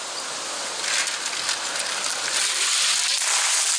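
Steady outdoor hiss that swells in the second half, with a few faint clicks as a glass vessel full of ice water is picked up and lifted overhead.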